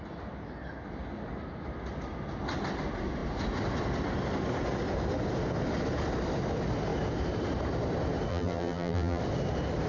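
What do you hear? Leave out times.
Bombardier R62A subway train pulling into the station.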